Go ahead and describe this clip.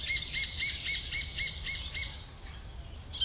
Soundscapes > Nature
Al amanecer (At dawn)
Antes del amanecer en el bosquecito Matero, cerca de las 7:40 am del 16 de abril de 2025. El registro fue realizado con ZOOM H6, usando la cápsula MS (Mid-Side). Luego fue editado con Audacity 3.7.3. Before dawn in the Matero grove, around 7:40 a.m. on April 16, 2025.. The recording was carried out with ZOOM H6, using the MS (Mid-Side) capsule. It was then edited with Audacity 3.7.3. No hay cosa más capaz de hacernos calar en el conocimiento de la miseria humana, como el considerar la verdadera causa de la agitación continua, en que pasan los hombres toda su vida. El alma es encerrada en el cuerpo, para hacer en él una mansión de poca duración. Sabe que no es más que un paso, para un viaje eterno, y que no tiene más que lo poco que dura la vida para prevenirse a él. Las necesidades de la naturaleza le roban una gran parte. No le queda sino muy poco de que poder disponer.